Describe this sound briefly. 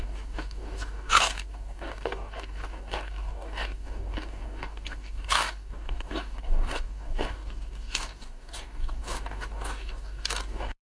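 Close-miked crunching and chewing of crisp fried gorengan fritters with raw green bird's eye chili.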